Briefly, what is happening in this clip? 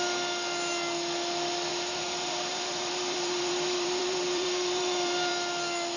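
Table-mounted wood router running steadily at high speed as a wooden shelf blank is pushed into the spinning bit for cross cuts.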